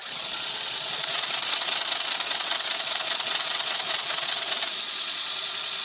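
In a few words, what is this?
car engine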